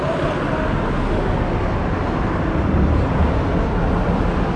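City street traffic: cars driving along the road, a steady rumble that swells a little about two and a half seconds in.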